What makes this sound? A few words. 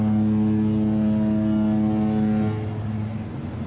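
ship horn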